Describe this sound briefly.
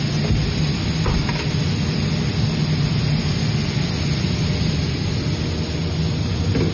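Meat and vegetables sizzling on a hot flat-top griddle, a steady hiss over a low kitchen hum.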